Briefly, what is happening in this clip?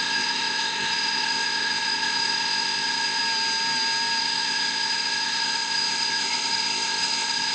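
Electric drill running steadily under load as its bit drills out a broken-off heat riser bolt in a manifold, a constant whine that sags slightly in pitch late on as the bit bites harder.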